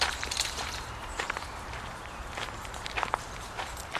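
Footsteps walking on a dirt and gravel trail: a run of soft, irregular steps over a steady low rumble.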